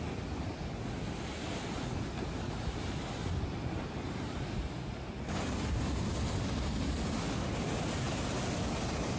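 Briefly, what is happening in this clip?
Rough sea surf breaking and crashing against a concrete seawall, with wind buffeting the microphone.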